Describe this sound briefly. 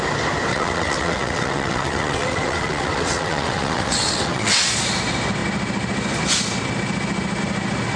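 GE C44-9W diesel locomotive, its 16-cylinder 7FDL engine running and loading up as the train starts to move off.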